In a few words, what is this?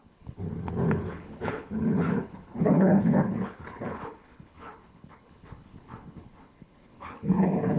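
dog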